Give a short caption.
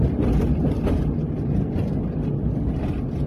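Car driving, heard inside the cabin: a steady low rumble of engine and tyres on the road, with a few light knocks from bumps.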